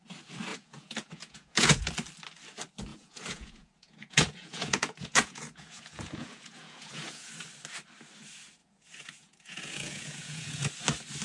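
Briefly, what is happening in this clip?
Packing tape being cut and peeled off a large cardboard shipping box and the flaps pulled open: stretches of tearing and scraping broken by cardboard knocks and thumps.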